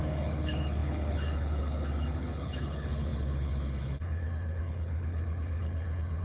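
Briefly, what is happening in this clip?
Metrolink EMD F125 diesel locomotive running loudly as it pulls in and stands at the platform.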